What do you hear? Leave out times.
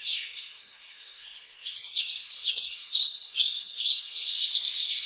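Birds chirping and twittering in a dense chorus.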